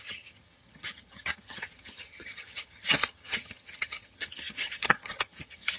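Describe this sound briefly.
Paper pages of a printed reference booklet being turned and handled: intermittent rustling with a few sharp clicks.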